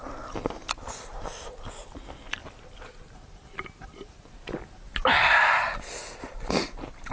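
Close-up chewing and wet mouth noises of a person eating with his hands. About five seconds in comes a loud, breathy exhale, and a second, shorter one comes near the end.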